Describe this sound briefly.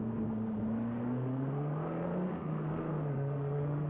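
Jidé sports car engine heard from inside the cabin, pulling hard through the gears on track.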